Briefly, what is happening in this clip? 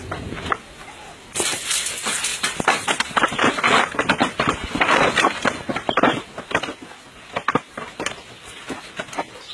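Bamboo poles knocking and clattering against each other and the raft's bamboo deck as they are handled and fitted, in irregular bursts of short knocks.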